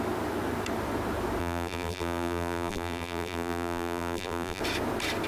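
Light, irregular clicks and ticks from the small metal parts of a 1928 Agfa Billy Record folding camera as it is handled, some single and some in quick little clusters, over a steady low hum and hiss.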